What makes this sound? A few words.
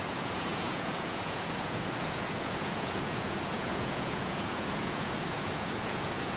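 rain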